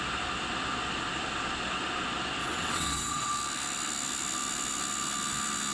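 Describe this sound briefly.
Tool and cutter grinder running, its reinforced abrasive cutoff wheel and motorised work head spinning.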